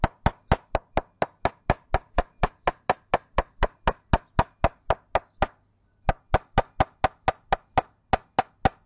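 Claw hammer beating flower petals on a piece of calico laid over a wooden breadboard, a fast steady run of sharp knocks at about five or six blows a second, with one short pause about five and a half seconds in. The blows are pressing the petals' dye into the cloth.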